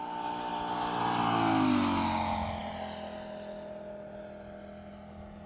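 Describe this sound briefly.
Moki 180 four-stroke radial engine of a quarter-scale RC Yak-11 model plane making a low fly-by.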